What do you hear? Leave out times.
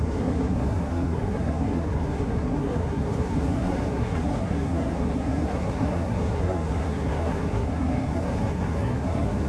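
Interior sound of a Scania N280UD double-decker bus on the move: its Scania DC09 five-cylinder diesel drones steadily at an even speed over tyre and road noise.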